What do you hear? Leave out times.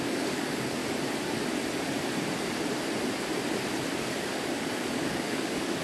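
Running stream water rushing steadily.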